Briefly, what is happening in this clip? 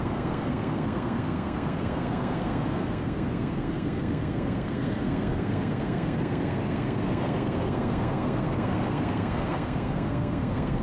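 Steady rush of ocean surf.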